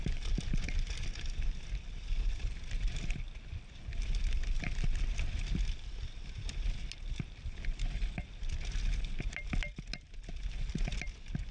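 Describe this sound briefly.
Radon Slide Carbon enduro mountain bike descending a dirt trail at speed: a steady low rumble of tyres on the ground, broken by frequent sharp clicks and clatters as the bike is jolted over bumps.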